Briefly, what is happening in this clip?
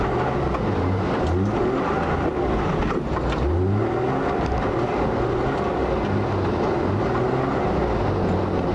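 Four-wheel drive's engine running under load through mud, its note rising and falling with the throttle.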